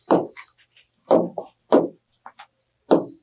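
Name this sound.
writing on board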